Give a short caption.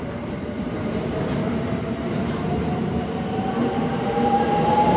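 JR West 681 series electric train pulling away and accelerating, its inverter and traction-motor whine rising steadily in pitch, with wheels clicking over the rail joints.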